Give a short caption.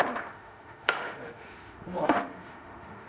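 Skateboard deck and wheels hitting brick stair steps during a kickflip down an eight-stair.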